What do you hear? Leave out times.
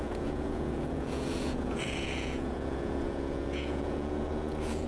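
Kawasaki Ninja 1000SX inline-four, heard from the rider's seat, pulling through the gears.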